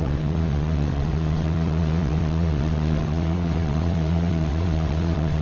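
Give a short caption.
Honda 8 hp twin-cylinder four-stroke outboard running steadily at speed, with no change in pitch or level, pushing a loaded 14-foot aluminum boat at about 15 mph.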